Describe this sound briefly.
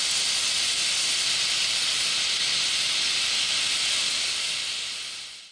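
Pressure cooker whistling.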